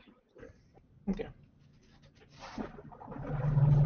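Background noise coming through remote participants' open microphones: a jumble of faint sounds that swells about three seconds in, joined near the end by a steady low hum.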